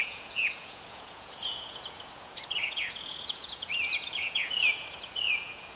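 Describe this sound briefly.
Songbirds singing quietly: quick runs of high chirps and short trills, one phrase after another with brief pauses.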